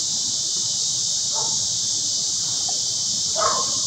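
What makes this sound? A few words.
dog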